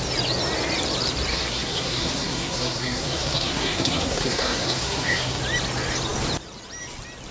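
Skylark singing: a long unbroken stream of rapid high chirps and trills, over a steady rush of wind on the microphone. It cuts off suddenly about six and a half seconds in.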